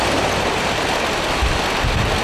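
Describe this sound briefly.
Blizzard wind blowing hard across the microphone.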